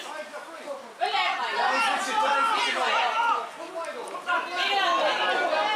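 People talking close by, several voices overlapping, in two stretches with a short break about four seconds in.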